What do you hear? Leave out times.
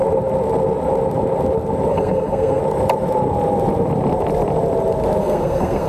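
Xiaomi Mijia M365 electric scooter riding on a wet road: a steady electric whine from the hub motor over road and tyre noise.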